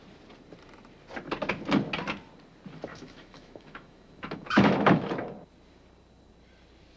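Knocks and thumps: a scatter of them about a second in, then a louder cluster about four and a half seconds in.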